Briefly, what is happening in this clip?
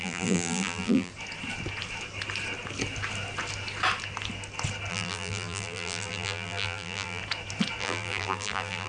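A kitten chewing and licking at a piece of melon: faint, scattered wet clicks and small ticks.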